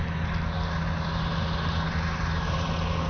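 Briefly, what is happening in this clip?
Kubota crawler combine harvester running steadily while harvesting rice: a constant low engine hum with a hiss above it that swells and fades.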